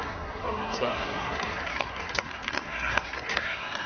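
Players and spectators shouting during open football play, with several sharp knocks from about halfway through.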